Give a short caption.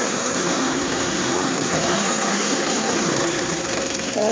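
Handheld leaf blower running and blowing, its pitch rising and falling as the throttle is worked.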